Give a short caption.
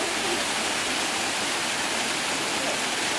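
Bakthang waterfall pouring down rock into a shallow pool: a steady, unbroken rush of falling water.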